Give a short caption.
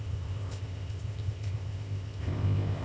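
A steady low hum with a faint hiss over it, and a couple of faint clicks.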